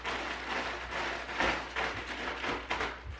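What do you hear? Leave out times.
A gallon zip-top plastic bag of seasoned cashews being shaken and kneaded by hand to mix in the spices. The plastic crinkles and the nuts rattle against each other, continuously, with a few brief pauses.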